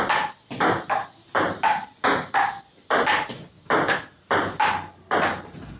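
A table tennis rally: a celluloid ball clicking off paddles and the table in a quick, steady rhythm, about three sharp clicks a second, often in close pairs.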